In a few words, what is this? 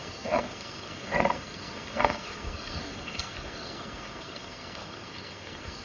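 lion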